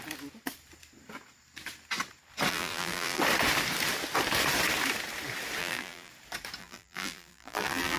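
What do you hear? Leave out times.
Oil palm fronds being cut with a long-pole harvesting sickle (egrek): a long run of sharp cracks and crackling, rustling crashes as dry fronds are cut and fall through the undergrowth.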